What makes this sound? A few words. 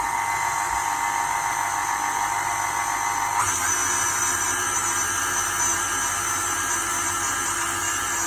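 stand mixer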